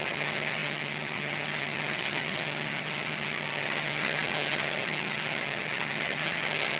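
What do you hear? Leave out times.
Outrigger boat under way: a steady engine drone mixed with the hiss of water rushing past the hull.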